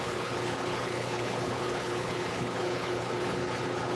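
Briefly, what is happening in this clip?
Pressure washer spraying down a tractor: a loud, steady machine hum from the washer's pump and motor under the constant hiss of the water jet.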